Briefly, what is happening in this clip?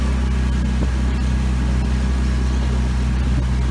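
Outboard motor of a launch running steadily at cruising speed, a constant low engine drone.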